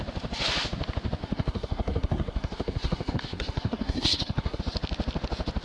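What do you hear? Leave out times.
Modern Fan Co Cirrus Hugger 52-inch three-blade ceiling fan with a General Electric stack motor running on high speed, its blades giving a fast pulsing whoosh of air.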